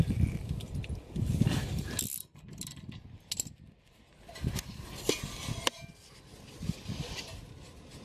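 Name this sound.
ratchet wrench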